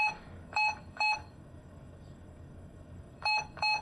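Retevis RT95 dual band mobile radio's key-press beeps as a frequency is keyed in: five short beeps, all the same pitch. Three come in quick succession, then after a gap of about two seconds two more follow.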